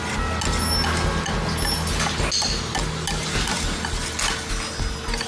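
Scattered light clicks and clinks of kitchen utensils against a metal mixing bowl while batter is folded in with a wire whisk.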